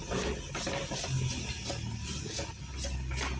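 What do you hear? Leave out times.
Felt-tip marker scratching and tapping on paper in short, irregular strokes as a neckline curve is drawn on a paper pattern, over a faint steady low hum.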